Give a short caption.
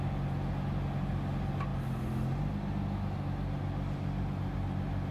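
Caterpillar 3126B inline-six diesel of a crane truck running steadily while the crane is worked from its control station.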